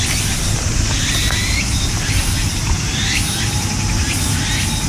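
Outdoor ambience: a steady low rumble with faint high chirps repeating throughout, and a small click about one and a half seconds in.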